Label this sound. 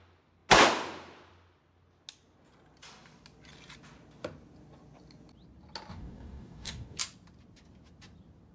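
pistol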